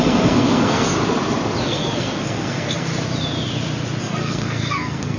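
Baby macaque giving short, wavering squeaks, clustered near the end, over a steady low hum.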